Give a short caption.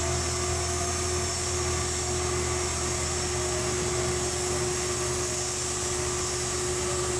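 An engine runs with a low hum.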